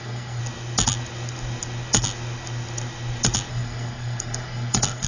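Computer keyboard keys struck four times, about a second apart, some strikes doubled, as lines of R code are run one after another; a low steady hum runs underneath.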